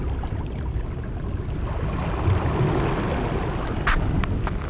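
Wind buffeting the microphone: a steady low rumble and rush, with a few short, sharp higher sounds about four seconds in.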